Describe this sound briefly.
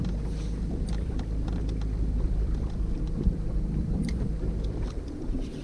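Wind buffeting the microphone over the steady low hum of a bow-mounted electric trolling motor.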